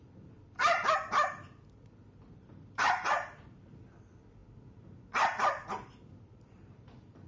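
Small white poodle barking in three quick bursts of two or three sharp barks each, about two seconds apart.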